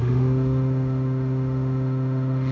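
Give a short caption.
Dodge Challenger SRT Hellcat's supercharged 6.2-litre Hemi V8 idling steadily at the starting line.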